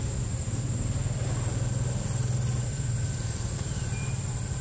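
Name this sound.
motor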